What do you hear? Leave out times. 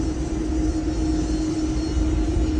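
Boeing 777-300ER's twin GE90-115B jet engines at takeoff thrust during the takeoff roll, heard from beside the runway as a steady drone with a constant hum.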